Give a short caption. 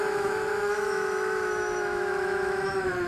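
Vortex FPV racing quadcopter's brushless motors and propellers whining loud and steady, heard close up through the onboard camera.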